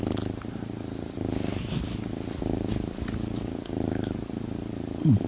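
Tuxedo kitten purring, a steady low rumble that swells and eases in turns about once a second. Near the end comes a short falling voice-like sound, the loudest moment.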